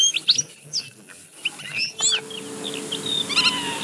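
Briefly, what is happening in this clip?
Small birds chirping and twittering in many short, high calls.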